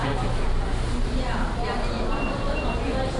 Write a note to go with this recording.
Small traditional market, vendors peddling